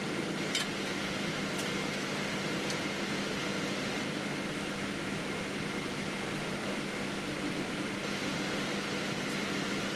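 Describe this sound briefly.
Steady airliner cabin noise inside a Boeing 777-200ER taxiing after landing: an even rush of cabin air with a low hum and faint steady whining tones.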